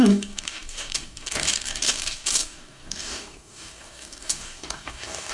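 Flatbread being torn apart over a foil takeaway tray: crackly rustling and crinkling for about a second, a little way in. Then the bread is bitten into and chewed, with soft mouth sounds.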